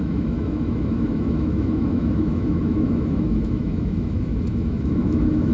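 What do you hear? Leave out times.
Boeing 737-800's CFM56-7B jet engines heard inside the cabin from a window seat over the wing.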